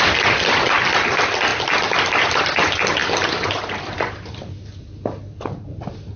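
Audience applauding, dense at first and dying away over about four seconds, with a few last single claps near the end.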